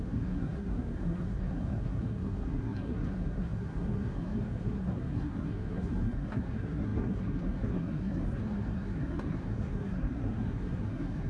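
Steady, loud cabin noise of an Airbus A380 in flight: a low rumble of engines and airflow, with a faint steady whine above it.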